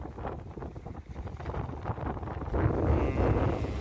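Wind buffeting the microphone over shallow sea water washing at the shoreline, with a rough, gusty rumble that grows louder in the second half.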